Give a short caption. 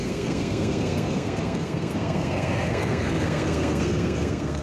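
Road traffic.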